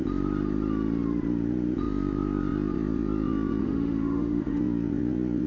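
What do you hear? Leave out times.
Superbike engine running steadily at low road speed, a deep even exhaust note that rises slightly in pitch.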